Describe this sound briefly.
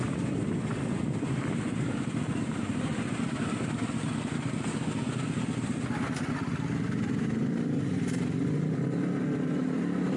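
Motorcycle engine running while riding, its pitch rising and falling with the throttle, over a steady rush of wind and road noise.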